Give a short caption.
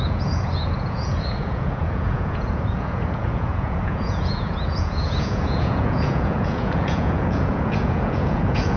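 Small birds chirping in several short bursts of quick, high falling notes over a steady low outdoor background noise.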